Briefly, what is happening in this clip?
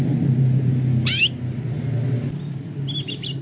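Domestic canary giving sharp 'cuit' call notes.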